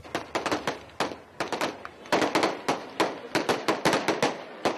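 A string of firecrackers going off: sharp, irregular bangs several a second, starting just after the opening and growing denser from about two seconds in.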